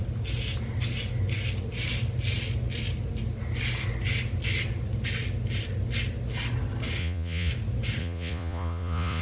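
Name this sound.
safety razor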